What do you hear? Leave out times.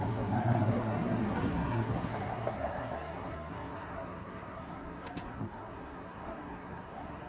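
A vehicle passing.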